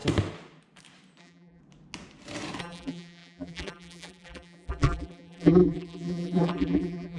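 A knife slitting the tape and plastic wrap along a cardboard box's seam, then the box flaps being pulled open: irregular scraping and rustling with a few dull knocks, louder in the second half.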